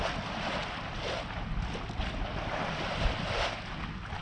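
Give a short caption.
Water rushing and splashing along the hull of a sailboat moving through the water, rising and falling in irregular surges, with wind rumbling on the microphone.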